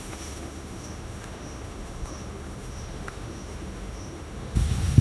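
Cricket chirping steadily outdoors, a short high chirp repeating about every two-thirds of a second over faint background hiss. Near the end a louder rush of low noise comes in.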